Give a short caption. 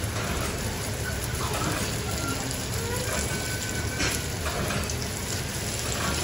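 Garden hose spray nozzle misting water over potted bonsai trees, a steady hiss of fine spray falling on the leaves, moss and wet concrete.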